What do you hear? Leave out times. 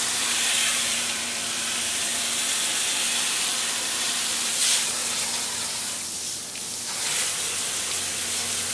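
Pressure washer wand jetting water onto a Polaris RZR's radiator fins, a loud hiss that rises and falls as the spray moves, with a steady low hum underneath.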